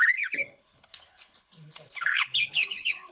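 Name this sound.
shama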